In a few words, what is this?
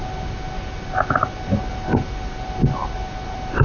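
computer keyboard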